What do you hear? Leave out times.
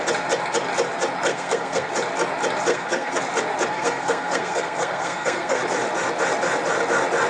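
Sieg mini lathe running at about 250 rpm, facing a crank held in its three-jaw chuck with light cuts.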